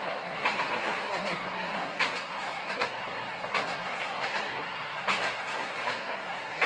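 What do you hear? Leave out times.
Heard from inside a moving passenger train: steady rolling noise with wheels clicking over the rail joints.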